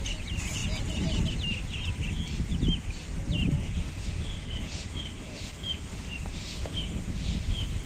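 Small birds calling: short, repeated curved chirps, about two a second, over a low rumbling background noise.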